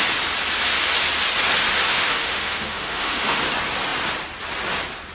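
Rustling of the green fabric cover and plastic wrapping around a rolled artificial grass wall panel as it is lifted and handled, dying down near the end.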